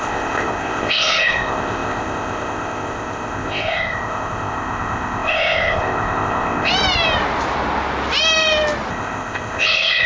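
Domestic cat meowing six times, about one and a half seconds apart, each meow falling in pitch.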